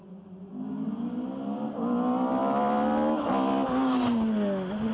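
Opel Kadett C rally car's engine at high revs under hard acceleration, getting louder over the first two seconds as the car approaches, then holding loud with a brief dip in revs near the end.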